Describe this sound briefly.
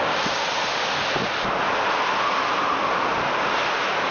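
Hurricane-force wind blowing hard through trees and buffeting the microphone in a loud, steady rush.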